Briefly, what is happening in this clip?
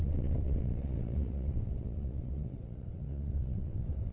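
Wind buffeting the camera microphone on a paraglider in flight: a low rushing noise of airflow that swells and eases several times.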